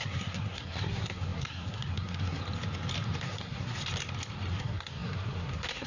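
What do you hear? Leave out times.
Hands handling the cables and parts inside an opened laptop chassis: many small clicks, crackles and rustles of wire, plastic and metal as the DC jack cable is freed from its routing, over a steady low hum.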